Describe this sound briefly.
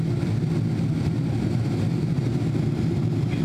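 Steady cabin noise inside a Boeing 777-300ER in flight: a low, even rush of airflow and drone from its GE90 engines.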